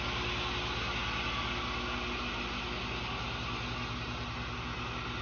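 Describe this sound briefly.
Diesel engine of a fire truck running steadily close by.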